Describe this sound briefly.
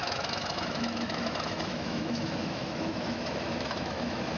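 Class 37 diesel-electric locomotive moving slowly past, its English Electric V12 diesel engine running steadily under load.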